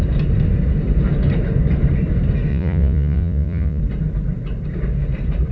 Mogan, Gran Canaria, fence at surveying site
contact microphone recording